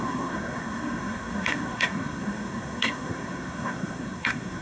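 Drops of watercolour paint landing on watercolour paper as it is dripped on: five short sharp ticks spread over about three seconds, starting nearly two seconds in, one of them fainter, over a low room hiss.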